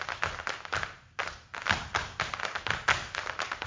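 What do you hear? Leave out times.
Irish percussive dance by five dancers in hard-soled shoes stepping in unison, unaccompanied: rapid, dense heel and toe taps on the floor, with a few brief breaks between phrases.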